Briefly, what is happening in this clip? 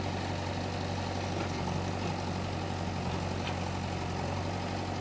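Diesel engine idling steadily with a low, even hum, broken by a few short clunks.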